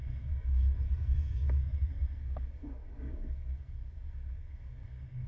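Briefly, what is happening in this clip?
Wind rushing over an action camera's microphone in paraglider flight: a loud, gusty low rumble.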